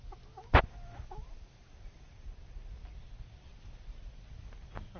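Brown laying hens clucking faintly in short calls, with one sharp knock a little under a second in that is the loudest sound.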